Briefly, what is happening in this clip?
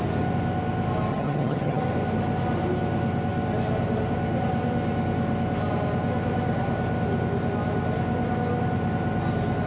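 Coupled diesel locomotives, a Sri Lanka Railways Class M6 among them, running with a steady low engine drone.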